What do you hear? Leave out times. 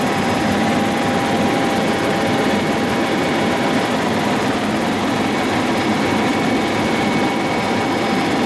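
Small helicopter in cruising flight, heard inside the cabin: the engine and rotor make a dense, steady rush with a constant whine over it.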